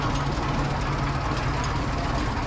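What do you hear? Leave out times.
Large early steel-wheeled tractor's engine running steadily as it drives past, its low firing beat even and unbroken.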